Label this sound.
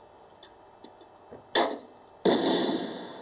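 explosion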